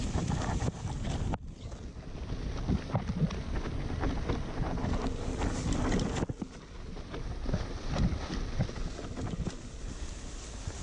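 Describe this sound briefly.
Wind buffeting the microphone of a rider-mounted action camera on a mountain bike descending through tall grass: a continuous low rumbling rush with a few brief lulls.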